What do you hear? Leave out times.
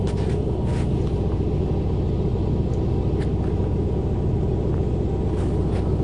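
Steady low rumble of an idling truck engine, with a few short clicks on top.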